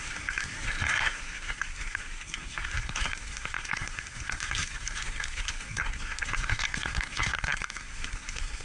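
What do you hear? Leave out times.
Mountain bike rolling fast down a loose, rocky trail: tyres crunching and crackling over stones and the bike rattling, with harder knocks a few times. A steady low wind rumble sits on the microphone underneath.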